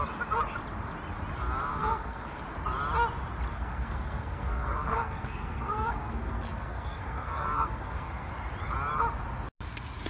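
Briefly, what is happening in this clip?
Canada geese calling.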